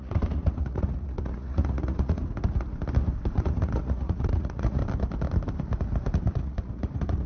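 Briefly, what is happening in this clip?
Fireworks display: a dense, unbroken run of bangs and crackles from shells going off one after another.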